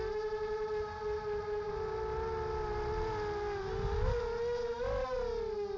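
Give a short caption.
Mini quadcopter's brushless motors and propellers whining in flight, heard from the onboard camera.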